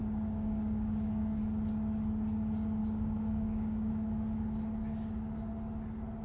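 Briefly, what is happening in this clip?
A steady low hum that does not change.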